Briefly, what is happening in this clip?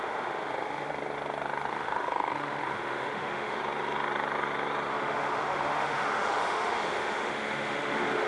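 Fire-rescue helicopter hovering, a steady rotor and turbine drone with an even buzz of blade tones that hardly changes in level.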